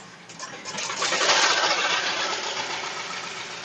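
Melco multi-needle embroidery machine running faintly as it stitches out a patch, coming up about a second in and running on steadily.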